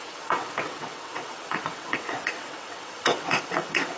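Scattered light clicks, then several louder knocks in the last second or so, as the wooden bead bowl of a Beadalon Spin-N-Bead Junior bead spinner is set onto the spinner's metal spindle and wooden base but misses its mounting hole.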